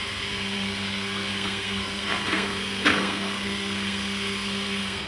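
Copper pot still's equipment running with a steady low hum and a hiss over it, which cut off abruptly near the end. A short knock comes a little past halfway.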